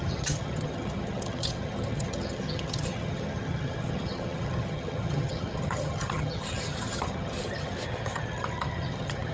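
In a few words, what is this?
vehicle engine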